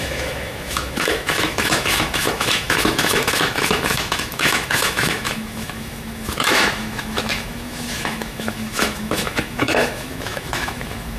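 Tarot cards shuffled by hand: a quick run of soft card snaps for about four seconds, then one louder slap past the middle. Near the end come a few light taps as cards are laid down on a cloth-covered table.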